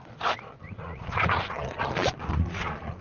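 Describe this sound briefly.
German Shorthaired Pointer vocalizing while tugging on a rope toy, heard close to the microphone, with an irregular run of sharp clicks and rustles from the tugging.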